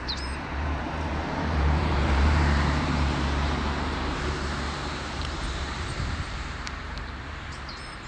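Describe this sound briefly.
Two Keikyu electric trains pass one after the other.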